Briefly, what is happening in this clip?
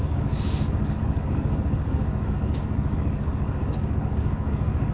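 A steady low rumble.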